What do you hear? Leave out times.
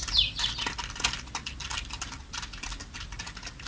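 Pigeons pecking grain from the plastic tray of a bottle feeder: a faint, steady patter of many quick beak clicks.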